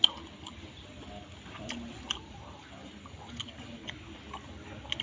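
A metal spoon stirring and scooping through seblak soup in a styrofoam takeaway box, with scattered light clicks and scrapes. The sharpest click comes about a third of half a second in.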